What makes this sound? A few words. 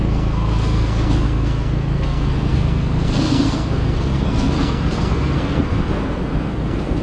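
traffic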